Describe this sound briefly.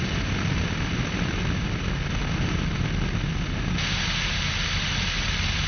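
Stearman biplane's radial engine and propeller running steadily in flight, mixed with heavy wind rush on a camera mounted outside on the wing.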